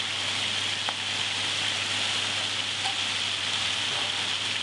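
Chicken pieces and spices sizzling steadily as they sear in hot ghee in the pan of a FRIMA VarioCookingCenter.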